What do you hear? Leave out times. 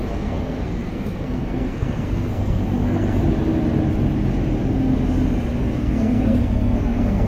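Traffic rumble on a city street with tram tracks.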